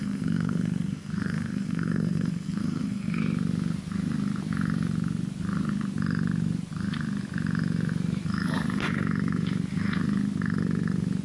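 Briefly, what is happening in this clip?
Cat purring steadily, a low continuous rumble that pulses with each breath, from a Sphynx mother cat and her tabby kitten lying together.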